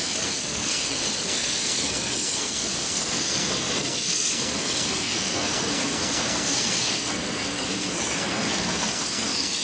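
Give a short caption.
Freight cars of a manifest freight train rolling past with a steady rumble of steel wheels on rail, broken a few times by brief high-pitched wheel squeals.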